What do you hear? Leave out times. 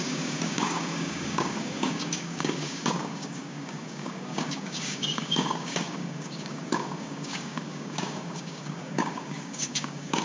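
Tennis balls struck by rackets and bouncing on a hard court during a rally.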